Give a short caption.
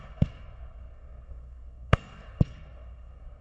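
Weco Profi Line 8.9 firework battery firing shot after shot.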